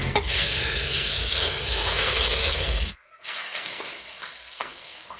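A loud steady hiss for a little under three seconds that cuts off abruptly, followed by soft scattered knocks of cooked sweet potatoes sliding out of an aluminium pressure cooker into a plastic basin.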